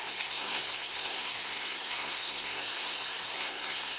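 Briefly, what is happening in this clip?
Hot oil sizzling steadily in a covered frying pan as festival dumplings fry.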